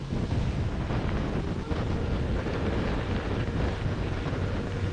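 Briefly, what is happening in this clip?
Motorboat engine running steadily under wind buffeting the microphone.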